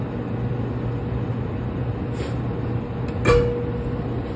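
Steady low hum and hiss of a kitchen, with a single light clink about three and a half seconds in that rings briefly.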